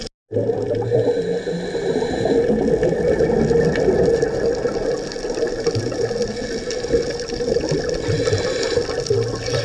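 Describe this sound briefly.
Underwater sound picked up by a diver's camera.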